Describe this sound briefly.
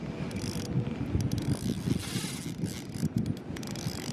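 Fishing reel being cranked, a ratcheting mechanical whir, with rain-jacket fabric rustling against the camera.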